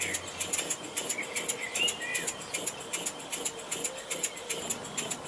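Wig-Wag triple inline model steam engine running, its valves and exhaust giving a rapid, even ticking. A few faint bird chirps sound in the background.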